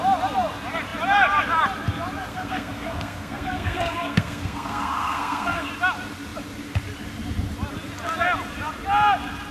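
Distant shouts and calls from football players on the pitch, short and unintelligible, coming in bursts, over a steady low rumble.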